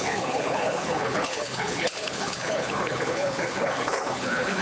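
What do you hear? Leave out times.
Noodles sizzling as they fry on a flat steel griddle, with metal spatulas scraping and clinking against the plate as they toss them.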